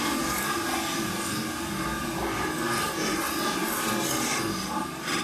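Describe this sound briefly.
Rushing water and wind across the deck of a VO65 racing yacht sailing fast through rough seas, with spray pouring over the boat and a steady hum underneath.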